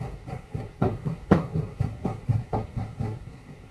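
Light, irregular clicks and taps of metal gas-burner parts and screws being handled and fitted by hand, about three to four a second, growing fainter near the end.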